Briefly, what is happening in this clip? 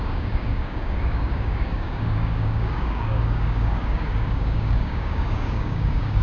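Street ambience of steady traffic noise, a continuous low rumble of vehicles with faint short high chirps over it.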